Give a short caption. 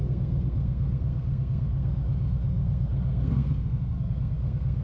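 Harley-Davidson Tri Glide trike's air-cooled V-twin engine running under way.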